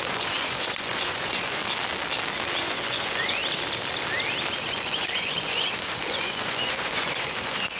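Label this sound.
insect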